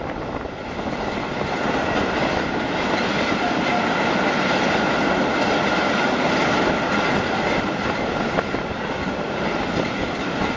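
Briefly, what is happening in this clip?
Historic train's carriages running through a railway tunnel, heard from an open carriage window.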